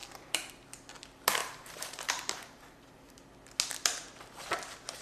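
Clear plastic packaging crinkling and plastic seed-starting tray parts being handled, in irregular crackles and clicks.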